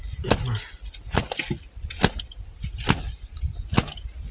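A folded cloth slapped down again and again on a sand-baked flatbread, knocking the sand off its crust: five sharp slaps, a little under a second apart.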